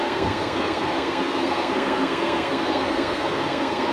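Steady indoor room noise: an even hiss with a faint low hum, no speech.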